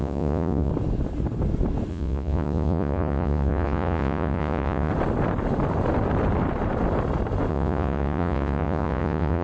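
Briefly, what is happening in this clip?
Wind rushing over the microphone of a camera on a moving motorcycle, a steady loud noise.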